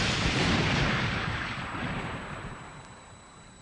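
An explosion, like a bomb going off, its rumble dying away over about three seconds.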